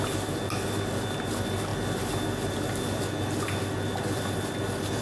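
Plastic-gloved hand squishing chicken pieces through a wet marinade in a glass bowl, with a few small sharp clicks, over a steady background hum.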